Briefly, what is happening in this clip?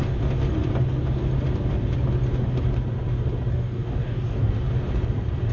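Remos GX's Rotax 912 flat-four engine and propeller running at low, taxi power, a steady drone heard from inside the cockpit.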